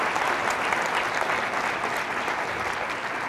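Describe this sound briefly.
Audience applauding.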